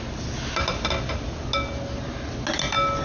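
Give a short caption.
A glass bowl clinking against a stainless steel mesh sieve and glass mixing bowl as flour is tipped in. About seven light clinks, mostly in pairs, each ringing briefly.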